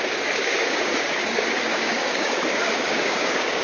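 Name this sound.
river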